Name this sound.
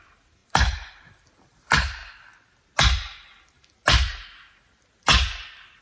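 wood strikes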